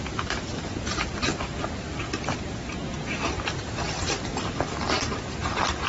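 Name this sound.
paper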